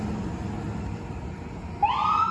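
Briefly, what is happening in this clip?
Ford Super Duty ambulance driving past.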